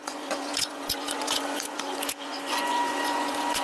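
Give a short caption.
Scattered sharp metallic clicks and knocks of hand tools and drum-brake hardware being worked against the brake backing plate.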